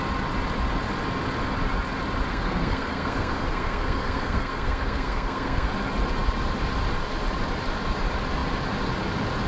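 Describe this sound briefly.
John Deere combine harvester running steadily while harvesting corn, its engine and machinery making an unbroken mechanical noise with a faint steady whine.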